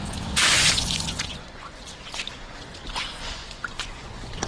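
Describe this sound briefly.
Leather shoes splashing through shallow standing water on a flooded concrete floor.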